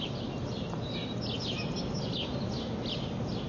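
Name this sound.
outdoor ambience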